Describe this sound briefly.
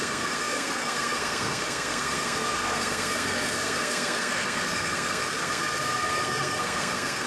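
A motor running steadily: a constant hum with a thin, unchanging whine on top.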